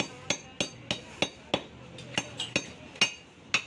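A butcher's cleaver chopping into a cow's leg bone on a wooden chopping block: a quick run of about a dozen sharp strikes, roughly three a second, some with a brief metallic ring.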